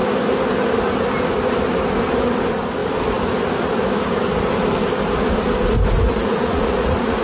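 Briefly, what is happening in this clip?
Honey bees humming steadily around a Langstroth hive opened for inspection, its frames lifted out of the honey super.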